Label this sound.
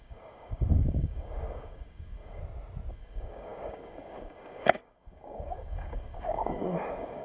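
breathing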